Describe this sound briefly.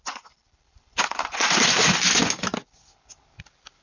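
Plastic lip gloss tubes and small plastic trinkets clattering and rattling as baskets of them are tipped into a full bin.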